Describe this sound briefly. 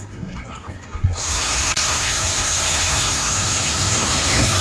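A few faint sharp clicks.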